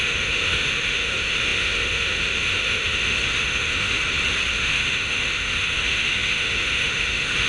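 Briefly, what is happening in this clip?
Steady rushing wind noise on a roof-mounted action camera's microphone as the car drives around the track, with a low rumble of the car and tyres beneath it.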